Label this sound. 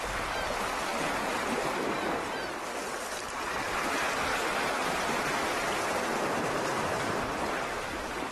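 ocean waves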